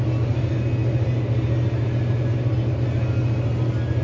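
A steady low hum with no distinct knocks or impacts.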